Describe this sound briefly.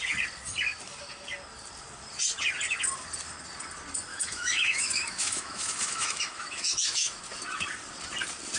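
Wood-shaving bedding rustling and crackling in irregular bursts as kittens tussle and roll in it.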